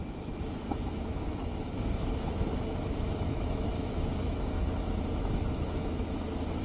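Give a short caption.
Suzuki V-Strom 650's V-twin engine running steadily under way, with tyre noise on a gravel road and wind noise.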